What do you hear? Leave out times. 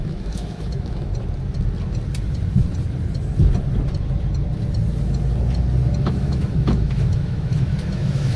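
A car's engine and road noise heard from inside the cabin as it pulls out of a junction and drives off.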